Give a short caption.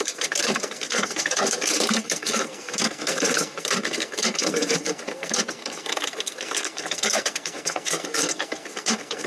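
Dense, unbroken clatter of knocks, scrapes and clicks from wooden floorboards and rubble being handled and dropped during demolition of an old wooden floor.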